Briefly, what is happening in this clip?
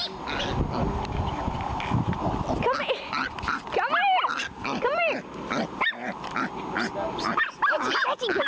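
Chihuahua baying at a piglet.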